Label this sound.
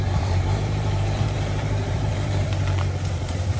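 backhoe loader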